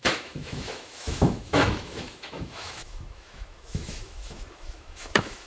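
Irregular knocks, thumps and footsteps on wooden boards as gear is handled and carried, with rustling between them and one sharp click near the end.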